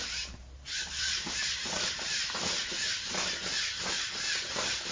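Lego Mindstorms EV3 walking robot stepping along a tiled surface: its motor-driven plastic legs tap the tiles about two to three times a second over a steady hiss.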